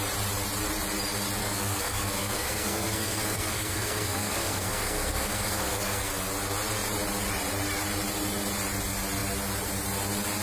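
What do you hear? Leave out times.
Multirotor agricultural spraying drone hovering close by.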